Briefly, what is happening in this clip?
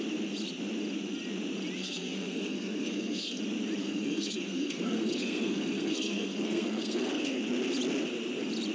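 Steady outdoor ambience: a continuous high insect drone, like crickets, over a low, even rushing noise.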